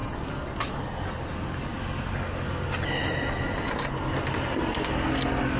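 Motorcycle engine running steadily, with scattered sharp clicks, a short high tone about three seconds in, and a loud sharp knock about three-quarters of the way through.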